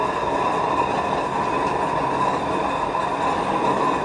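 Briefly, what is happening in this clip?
Hammer blows on a steel hook over an anvil.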